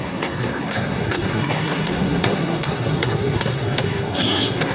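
Metal spatula scraping and clinking against a large flat griddle (tawa) as pav bhaji is stirred and spread, with sharp irregular clinks about twice a second over a steady low rumble.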